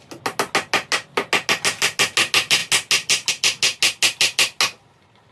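Rapid, even light taps of a claw hammer, about seven a second, driving a small nail into the corner joint of a wooden window frame. The taps start soft, grow louder, and stop suddenly about a second before the end.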